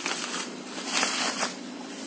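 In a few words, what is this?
bubble wrap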